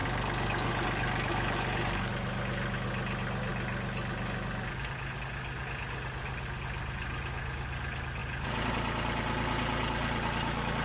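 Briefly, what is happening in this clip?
Kubota compact tractor's diesel engine running steadily while towing a heavy load on chains, its note shifting in level and pitch at several points.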